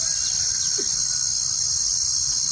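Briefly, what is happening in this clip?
Steady, unbroken high-pitched drone of insects such as crickets or cicadas, with a few faint short calls from some small animal underneath.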